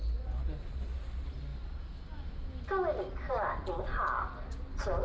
Ershui Station, Changhua County - At the station platform
At the station platform, The train passed, The train arrived at the station, lunar New Year
Binaural recordings, Sony PCM D100+ Soundman OKM II
Changhua County, Ershui Township, 光聖巷25號, 15 February 2018